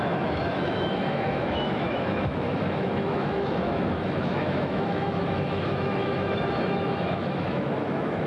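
Steady hubbub of many indistinct voices in a large exhibition hall, with no single sound standing out.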